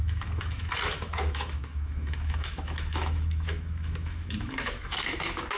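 Quick light clicks and taps of small objects being handled and set down on a table, over a low steady hum that stops about four and a half seconds in.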